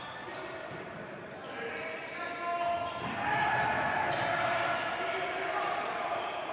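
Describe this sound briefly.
Indoor volleyball play in a large echoing sports hall.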